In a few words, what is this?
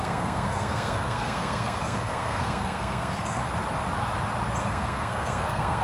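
outdoor ambience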